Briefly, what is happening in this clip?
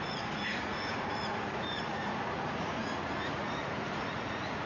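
Animal calls, like small birds chirping, repeating over a steady background hiss.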